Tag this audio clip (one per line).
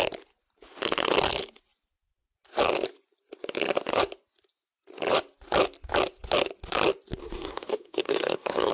Foley
hairbrush
hygiene
morning-routine
onesoundperday2018